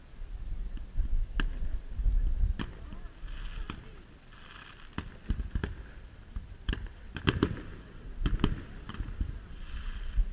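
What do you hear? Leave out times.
Aerial fireworks shells bursting in a string of sharp bangs at irregular intervals, some coming in quick runs of several.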